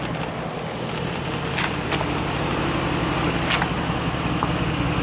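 Idling SUV engines with steady traffic noise, and a few sharp clicks over it. The sound changes abruptly near the end.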